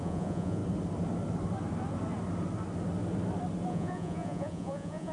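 Open-sided passenger tram running at a steady pace, its engine a constant low hum, with passengers' voices chattering over it, more near the end.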